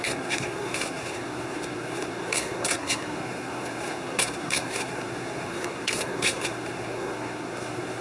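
A deck of tarot cards being shuffled by hand, hand to hand: short soft card slaps, mostly in twos and threes, a second or two apart, over a faint steady hum.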